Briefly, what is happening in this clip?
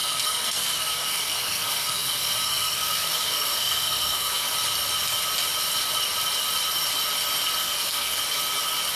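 Road bike tyres spinning on metal three-roller trainers while the rider pedals: a steady whine with several high tones over a hiss.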